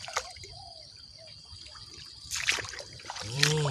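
Water splashing and dripping as a small fish hooked on a staked bamboo line is pulled from the canal shallows, with two louder splashes in the second half. Near the end comes a short voiced grunt from the man, rising then falling in pitch, the loudest sound here, over a steady high insect whine.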